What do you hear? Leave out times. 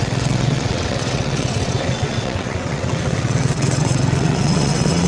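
Vehicle engines running close by in road traffic, a steady low rumble.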